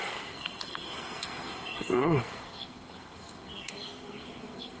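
A short closed-mouth vocal sound, rising then falling in pitch, made through lips stapled shut, about two seconds in. A few faint sharp clicks come before and after it, one near the end.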